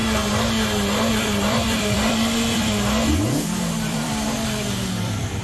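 Two car engines revved hard at the same time through loud aftermarket exhausts. One is held at steady high revs with a slight waver. About three seconds in, the other climbs sharply, holds briefly, then drops back to a lower steady drone.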